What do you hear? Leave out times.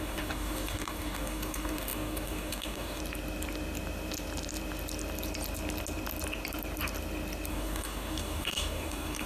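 Tabby cat chewing and crunching dry kibble mixed with wet chicken-and-tuna cat food, with irregular sharp crunches and clicks over a faint steady background hum.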